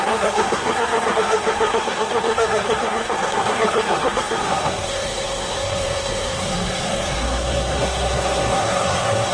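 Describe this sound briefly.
Small benchtop metal lathe running.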